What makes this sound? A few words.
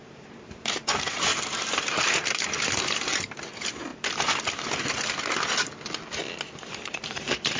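foil wrapper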